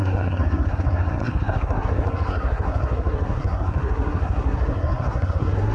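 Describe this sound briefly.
Motorcycle running slowly in low gear, a steady low engine and wind rumble on the camera microphone.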